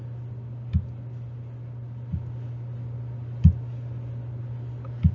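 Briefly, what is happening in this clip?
Stylus tapping on a tablet screen while hand-writing.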